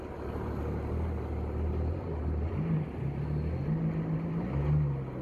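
Jet ski engine running at low speed, its pitch rising and falling from about two and a half seconds in as the throttle is eased on and off.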